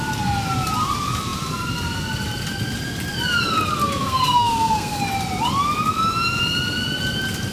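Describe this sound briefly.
Sirens wailing, several rising-and-falling sweeps overlapping one another over the steady hiss of rain.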